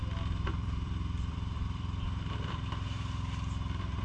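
An engine aboard a fishing boat running steadily, a low, even drone with a fast regular firing pulse that does not change.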